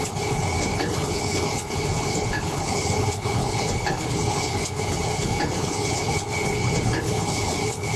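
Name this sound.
cup forming machine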